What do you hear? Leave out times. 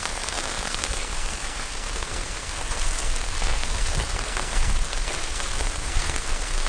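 Rain falling on shallow muddy floodwater.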